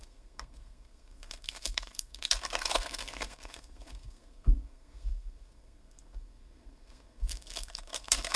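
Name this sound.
foil wrapper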